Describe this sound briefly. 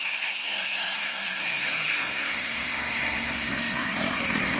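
Handheld rotary tool running with a steady, slightly wavering whine as its small bit works over a brass plate.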